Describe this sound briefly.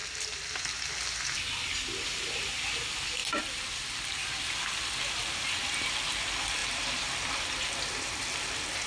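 Ground pork, ham and mushrooms frying in a pan: a steady sizzle with a few sharp clicks of stirring.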